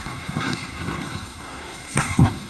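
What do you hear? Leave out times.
A lull in a quiet room with faint scattered rustles.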